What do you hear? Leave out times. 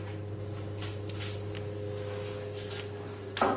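Cookware being handled on a kitchen counter and hob.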